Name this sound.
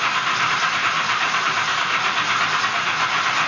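hiss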